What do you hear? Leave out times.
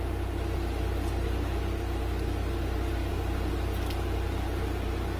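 A steady low mechanical hum that does not change, with a few faint ticks.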